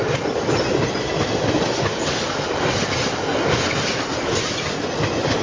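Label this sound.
freight train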